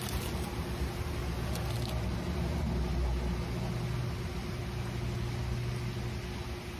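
Steady low outdoor background rumble, like distant road traffic, with a faint constant hum and a few faint clicks in the first couple of seconds.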